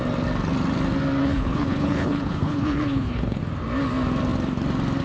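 KTM 390 single-cylinder motorcycle engine running at a steady cruising pace. Its note sags slightly a little past halfway and picks up again with a touch of throttle.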